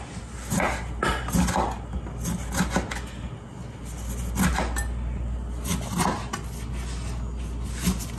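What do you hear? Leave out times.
Chef's knife slicing a lime on a cutting board.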